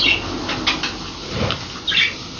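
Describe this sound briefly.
Plastic spoon stirring and scraping thick Cerelac cereal paste against the sides of a ceramic bowl, in short, irregular scrapes.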